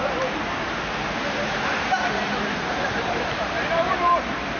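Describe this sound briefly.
Players' voices calling and shouting across a small-sided football pitch, with now and then the sharp thud of the ball being kicked.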